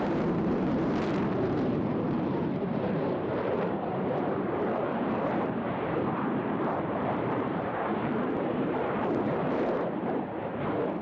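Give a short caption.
Jet noise from a MiG-29 fighter's twin turbofan engines in a low display pass.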